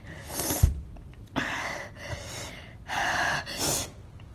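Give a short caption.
A person breathing hard in quick, hissing gasps through an open mouth, about six or seven in a row, from the burn of a freshly eaten habanero pepper. A short knock comes just before the breaths start.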